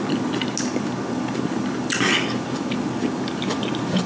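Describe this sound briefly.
Close-miked chewing and lip smacking while eating a seafood boil.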